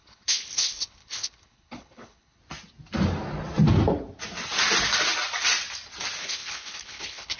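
Hand food prep with garlic cloves: faint ticks and crackles of papery skins being peeled, then a loud thump just before the middle and a few seconds of a knife cutting and scraping on a plastic cutting board.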